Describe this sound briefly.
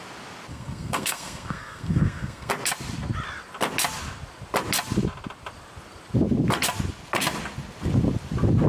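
Pneumatic nail gun firing nails into rough-sawn wooden trim boards.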